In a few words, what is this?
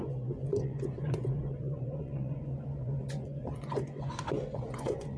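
squishy toy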